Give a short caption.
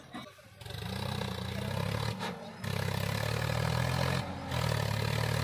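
Swaraj 963 FE tractor's three-cylinder diesel engine working hard as the four-wheel-drive tractor struggles through loose sand.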